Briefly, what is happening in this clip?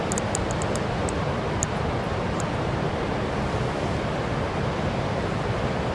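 Steady rush of running water, an even noise with no rhythm.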